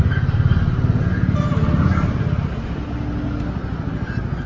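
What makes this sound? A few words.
motorcycle engine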